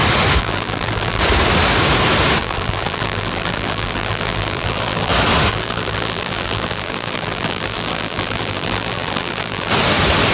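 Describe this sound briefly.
A flash flood's debris front of muddy water, logs and brush rushing down a dry wash, giving a steady, loud rush of noise with a few small peaks.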